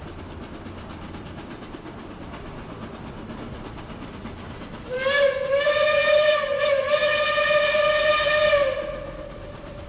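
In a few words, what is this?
steam locomotive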